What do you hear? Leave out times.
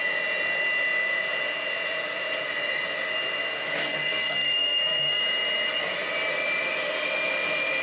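Electric hand mixer running steadily, its beaters whipping a wet batter of water, mayonnaise and eggs in a plastic bowl. The motor makes a steady whine.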